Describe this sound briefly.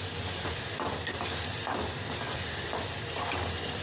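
Capsicum and tomato masala sizzling in a pan over high heat while a metal spoon stirs it, with frequent short scrapes and clicks of the spoon against the pan. The sizzle is the leftover water cooking off as the masala is dry-fried.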